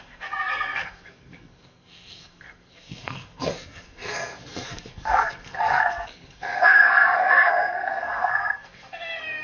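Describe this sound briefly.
Babble Ball interactive pet toy playing recorded animal sounds from its small speaker: a string of short calls.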